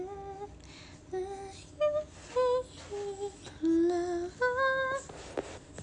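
A woman humming a short tune with her lips closed: a string of separate held notes stepping up and down, with short pauses between them.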